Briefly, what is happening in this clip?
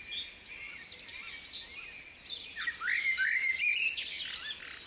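Several birds singing at once: a dense, continuous mix of chirps, trills and quick falling phrases.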